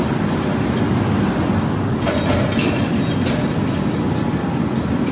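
Heavy forge-shop machinery running with a loud, steady rumble, with a few sharp metallic clinks between about one and a half and three seconds in.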